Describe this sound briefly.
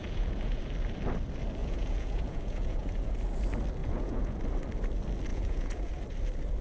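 Wind rumbling on the microphone of a camera on a moving bicycle, over a steady crackle of tyres rolling on a gravel track, with scattered rattles and ticks from the bike.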